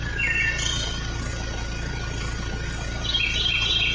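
A songbird singing: a short call about half a second in, then a quick run of about six repeated notes near the end, over a steady low background hum.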